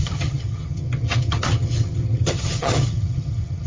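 An 8x10 photo being handled and slid out of its box, with a few short scrapes and taps about a second in and again near three seconds, over a steady low hum.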